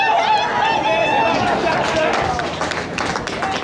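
Rugby players and sideline spectators shouting and calling out during open play, with a patter of short knocks from players' feet and bodies as the tackle goes in during the second half.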